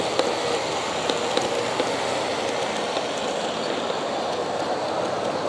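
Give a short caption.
G-scale model passenger train, Aristo-Craft E9 locomotives pulling heavyweight cars, rolling past on garden-railway track: a steady rumble of metal wheels on the rails with a few sharp clicks.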